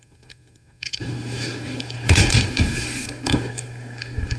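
Opens with about a second of dead silence, then faint room tone with a few sharp computer keyboard clicks, the loudest a couple of seconds in and another about a second later.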